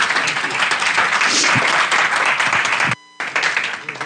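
Congregation applauding, a dense patter of many hands clapping that cuts off abruptly about three seconds in.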